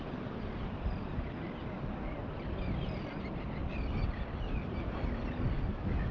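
Vehicle driving on a beach, its steady road rumble mixed with heavy wind noise.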